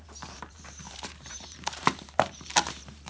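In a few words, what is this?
cat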